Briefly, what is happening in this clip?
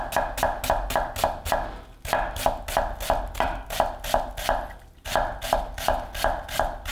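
Kitchen knife mincing an onion on a ginkgo-wood cutting board.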